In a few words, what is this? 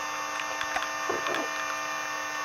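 boat engine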